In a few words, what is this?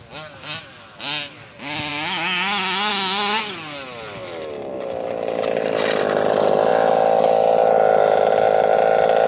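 RC car engine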